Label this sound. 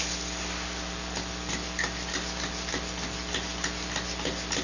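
glitter bottle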